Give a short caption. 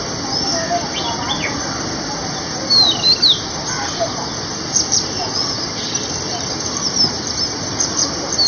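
Birds calling: scattered short, high chirps and whistles.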